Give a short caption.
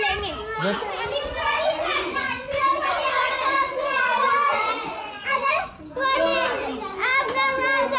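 Children's voices, talking and calling out over one another almost without a pause.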